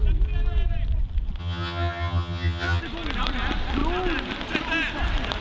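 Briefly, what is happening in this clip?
Players' voices calling and shouting across a football pitch, scattered and overlapping throughout, over a constant low rumble of wind on the microphone.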